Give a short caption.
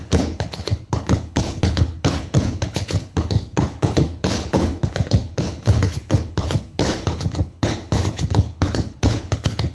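Hands drumming on a large stretched blank canvas, with rapid finger and palm taps and thunks mixed with brushing rubs across its face.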